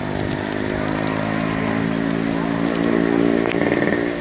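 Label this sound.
engine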